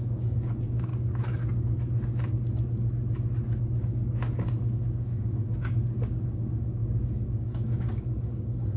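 Scattered light clicks and rustles of puppies stepping and pawing in a tray of wood-pellet litter, over a steady low hum.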